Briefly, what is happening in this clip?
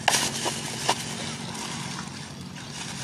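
A plastic bag and plastic tub being handled and opened.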